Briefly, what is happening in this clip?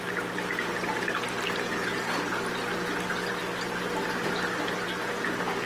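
Aquarium water circulating: a steady trickle and splash of running water over a low, steady hum.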